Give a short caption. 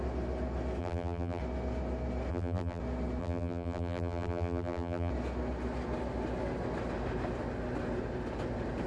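Diesel locomotive running along the track, heard from outside on the locomotive: a steady engine drone with several held tones over the noise of the wheels on the rails.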